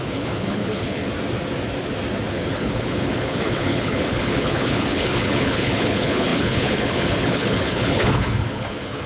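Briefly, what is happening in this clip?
Hand-held bamboo tube fireworks (tezutsu hanabi) spraying sparks with a loud, steady rushing roar that slowly swells.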